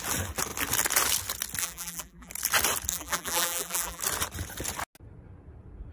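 Clear plastic wrapping on packaged vacuum filters crinkling as they are handled and shuffled in a box, a dense run of crackling that cuts off suddenly about four and a half seconds in, leaving a faint low background.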